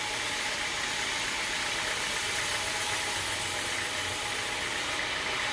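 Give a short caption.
Band sawmill running, its blade cutting lengthwise through a teak log: a steady machine drone with a steady whine.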